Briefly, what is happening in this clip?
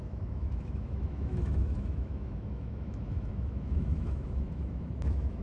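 Steady low engine and road rumble inside the cab of a moving lorry, with a few brief swells of noise above it.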